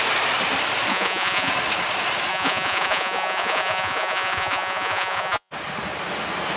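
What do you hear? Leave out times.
Model train running along the track: a steady rolling noise of the wheels on the rails and the locomotive's motor.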